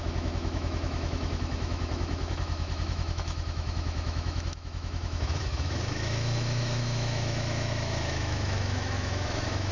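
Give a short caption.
Motorcycle engine idling.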